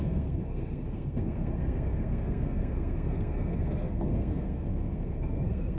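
Steady low rumble of a vehicle's engine and road noise, heard from inside the cab while it drives slowly along a rough road.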